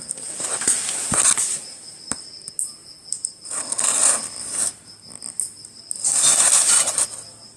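A few sharp clicks, the loudest about one and a half seconds in, with rustling between them; a click beetle snapping on a tile floor. Behind them runs a cricket's steady, high, pulsing trill.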